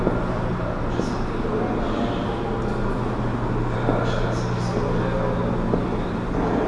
museum for contemporary art, ljubljana - inside
ground flour walk